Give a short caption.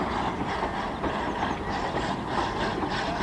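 Narrow-gauge steam locomotive working a passenger train.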